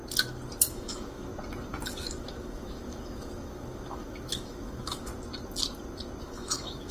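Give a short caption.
Close-miked chewing of sushi.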